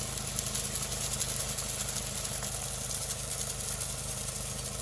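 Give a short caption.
Compact tractor engine running steadily under load while it drives a hydraulic rotary branch sweeper.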